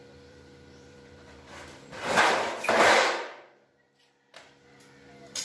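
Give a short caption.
A corrugated metal roofing sheet dragged and slid over a concrete floor and onto another sheet.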